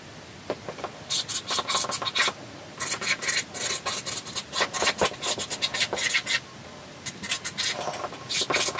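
Felt-tip marker writing on a paper easel pad: faint runs of quick scratchy strokes, starting about a second in and broken by short pauses between words.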